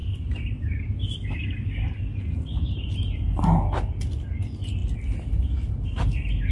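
Birds chirping and singing in short, quick phrases, over a steady low background rumble. A brief louder sound comes about three and a half seconds in.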